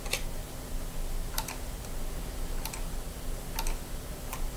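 Computer mouse clicks: about six short, sharp clicks at uneven intervals, two of them close together like a double-click, over a faint steady hum.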